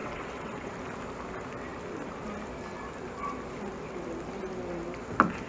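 Barbecue sauce with chicken pieces bubbling and sizzling steadily in a frying pan. A single sharp clink comes near the end.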